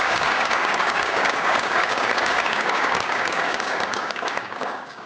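Audience applauding: many people clapping at once, dying away near the end.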